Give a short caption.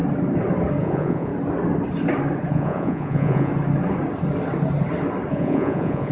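Corrugated cardboard production line and its stacker running: a steady, dense mechanical clatter over a constant low hum.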